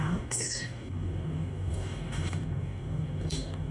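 A short, soft voiced murmur from a woman at the start, then quiet whispery sounds over a steady low hum, with one sharp click about three and a half seconds in.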